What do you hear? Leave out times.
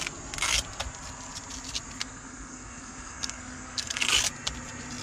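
Scraping and clicking of a hand handling an RC car's LiPo battery packs, wires and velcro straps close to the microphone.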